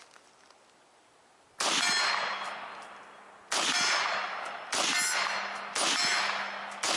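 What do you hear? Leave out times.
Five semi-automatic rifle shots fired at a steady, unhurried pace, each cracking sharply and ringing out in a long echo.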